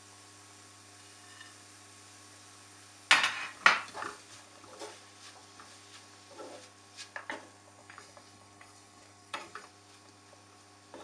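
Wooden spoon stirring a paneer and vegetable stuffing in a non-stick frying pan. Two sharp knocks about three and a half seconds in are followed by scattered scrapes and taps of the spoon on the pan, over a faint steady hum.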